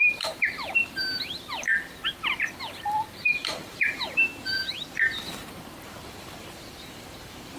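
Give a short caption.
New Zealand bellbird (korimako) singing.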